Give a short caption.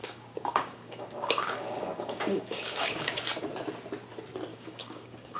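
Close-miked chewing of a mouthful of noodles: irregular wet smacks and mouth clicks.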